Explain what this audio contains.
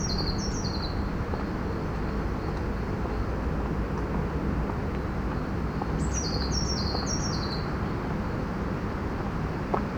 Soundscapes > Nature
040 BOTANICO AMBIENT BIRDS CITY 2
city, ambient, birds